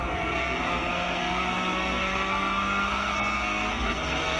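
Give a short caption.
Spec Racer Ford GEN3 race car engine pulling hard, its pitch rising slowly as it accelerates.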